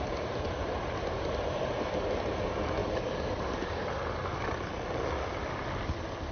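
N-gauge model train (TOMIX 185 series electric multiple unit) running past on track: a faint steady whirr of its motor and wheels on the rails, a little louder in the middle as it passes close.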